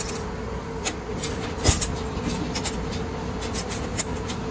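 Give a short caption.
Scattered sharp clicks and clacks of a stainless-steel draw latch being handled on a laundry dryer's access panel.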